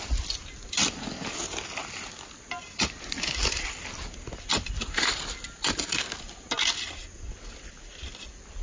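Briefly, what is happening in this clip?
Short-handled digging pick chopping into dump soil full of old glass and shells.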